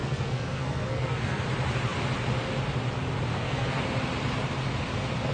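A steady low rumbling drone with an even rushing hiss over it.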